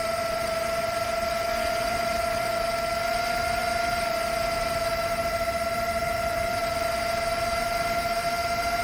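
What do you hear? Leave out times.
6S Rekon 5 long-range FPV quadcopter's motors and propellers, heard from the camera on board: a steady whine at one held pitch, the drone cruising at constant throttle, over a steady hiss.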